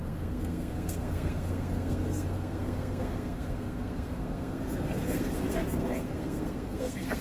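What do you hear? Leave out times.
Tour bus engine running with road noise as the bus drives along, heard from inside the cabin: a steady low drone that changes little.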